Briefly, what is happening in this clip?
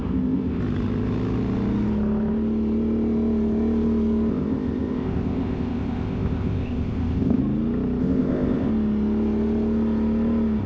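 Can-Am Outlander ATV engine running at speed along a dirt trail, its note dipping and rising again several times, with tyre and trail noise under it.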